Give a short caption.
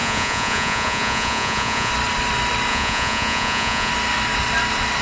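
Fire trucks' engines running steadily: a constant mechanical drone with a thin, steady whine over it.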